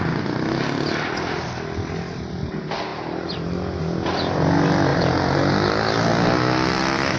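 A vehicle engine running close by, its pitch rising and falling as it revs. Several sharp cracks come near the end.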